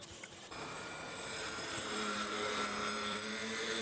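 Electric RC plane's motors and propellers running in flight, starting about half a second in with a steady high whine over a lower drone.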